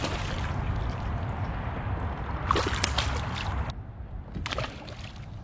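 Water splashing and sloshing beside a kayak, in three bouts.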